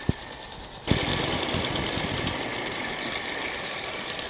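Small live-steam garden-railway locomotive running past close by: a steady hiss of steam exhaust with the mechanical running noise of its motion and wheels on the track, starting suddenly about a second in after a single sharp click.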